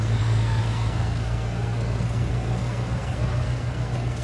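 A large engine idling with a steady low hum.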